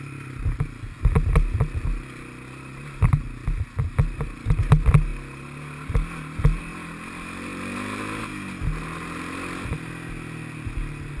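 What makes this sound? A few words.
ATV engine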